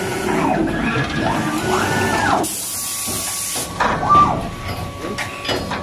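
Automatic clothing folding and packaging machine running: its motors whine up, hold and wind down in repeated cycles over a steady thin tone. About two and a half seconds in there is a second-long hiss, and soon after a short, louder sound.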